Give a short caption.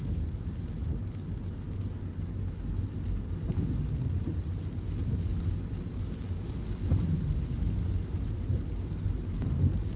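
A car driving in heavy rain: a steady low rumble of the car on the wet road, with the hiss of rain over it.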